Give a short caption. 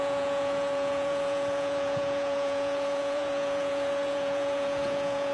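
Football commentator's drawn-out "goool" goal cry, held as one long note at a steady pitch over the constant noise of the stadium crowd.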